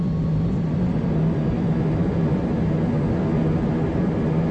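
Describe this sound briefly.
Jet airliner's landing rollout heard from the cockpit: a steady low engine hum over a rumble.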